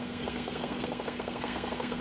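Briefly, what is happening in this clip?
Steady low electrical hum.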